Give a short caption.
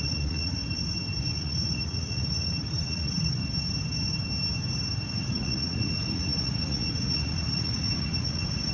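Steady, high-pitched insect chorus whining on two unchanging pitches, over a low rumble.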